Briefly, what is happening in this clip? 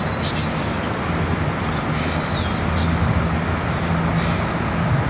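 Birds chirping in short, scattered calls over a steady outdoor background noise.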